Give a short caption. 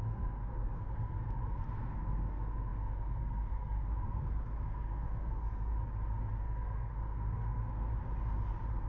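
Car road noise heard from inside the moving vehicle: a steady deep engine and tyre rumble.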